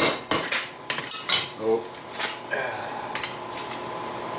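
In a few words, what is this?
hammer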